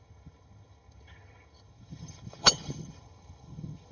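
Srixon ZX5 Mk II driver striking a golf ball off the tee: one sharp crack about three-quarters of the way through. The ball is caught slightly off the toe.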